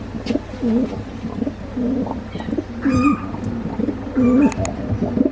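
King pigeons cooing: a series of about five low, warbling coos roughly a second apart, with a brief higher chirp about midway.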